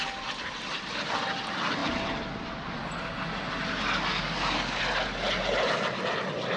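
Display jet flying past low overhead, its jet engine noise steady throughout.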